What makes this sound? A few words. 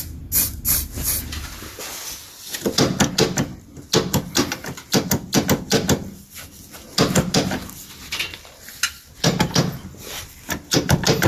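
spray can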